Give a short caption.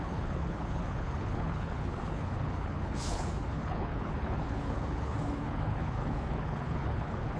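Steady noise of road traffic on a busy multi-lane road.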